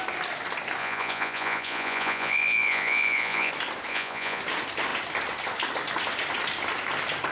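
Audience applauding, with a high two-note cheer from the crowd about two and a half seconds in.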